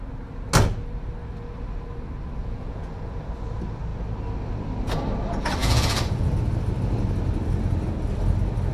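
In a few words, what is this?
truck engine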